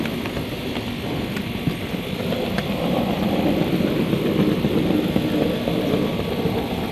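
HO-scale model train running along the track under the camera: a steady rolling rumble with occasional faint clicks.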